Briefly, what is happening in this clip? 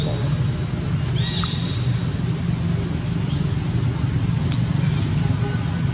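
Steady high-pitched drone of insects over a low, steady rumble, with a few faint short chirps.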